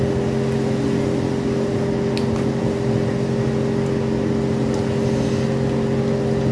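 Steady low machine hum with a few fixed tones, unchanging throughout, with a couple of faint light ticks.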